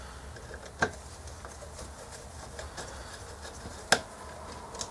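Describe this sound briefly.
Scattered light clicks and taps of a small screwdriver working on screws in a circuit board held in a plastic front panel.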